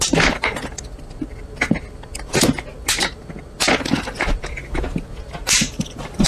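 Small side cutters snipping through heat-shrink tubing: several sharp, short clicks at irregular intervals, with light handling of the tubing between cuts.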